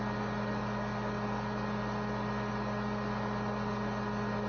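A steady low hum with an even hiss, unchanging throughout.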